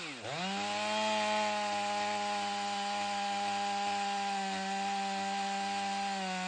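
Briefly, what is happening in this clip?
Stihl 500i fuel-injected two-stroke chainsaw with a 28-inch Cannon Duralite bar running at full throttle, cutting through dry beech logs.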